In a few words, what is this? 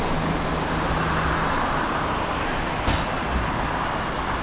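jet engine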